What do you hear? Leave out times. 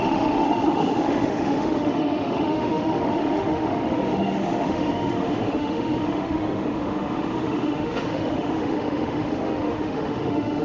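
Steady mechanical whirring of a 1/16-scale radio-controlled bridge-layer model's electric drive and gearing as it moves its bridge, slowly getting quieter.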